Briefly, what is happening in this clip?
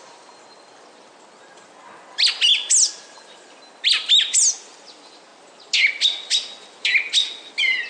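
A songbird singing: short phrases of clear, high, downward-sliding notes, with the same phrase often repeated several times in a row and brief pauses between phrases.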